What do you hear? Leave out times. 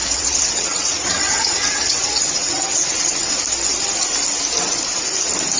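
Hot oil sizzling and crackling in woks, with eggplant slices shallow-frying and a fish curry bubbling, a steady hiss with fine crackles throughout.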